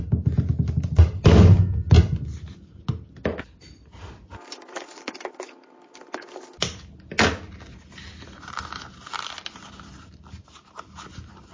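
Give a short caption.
Leather being worked by hand.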